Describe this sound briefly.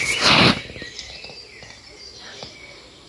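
Outdoor ambience with faint bird chirps.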